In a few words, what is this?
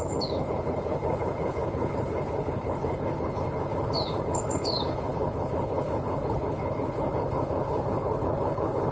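diesel locomotive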